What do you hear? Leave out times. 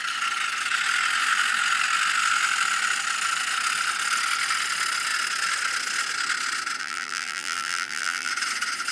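Small live-steam garden-railway locomotive working hard as it pushes a wedge snowplow through deep snow: a steady, high-pitched steam hiss with a fast rattle of exhaust beats running through it.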